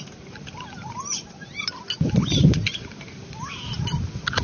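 Farm animals calling: short chirping calls throughout, and a low, rough call about two seconds in that is the loudest sound. Light clicks of a knife and spoon against a plastic cutting board and dish.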